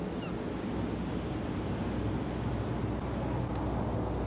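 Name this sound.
truck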